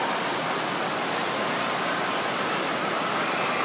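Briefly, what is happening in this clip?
Steady rushing of water from a sheet-wave surf simulator: a thin sheet of water pumped at speed up and over a padded ramp.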